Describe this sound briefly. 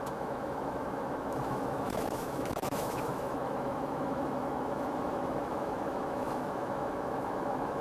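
Steady road and engine noise inside a vehicle's cabin while driving at highway speed, muffled.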